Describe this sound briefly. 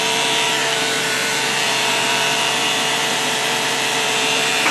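Electric hair clippers running with a steady buzz.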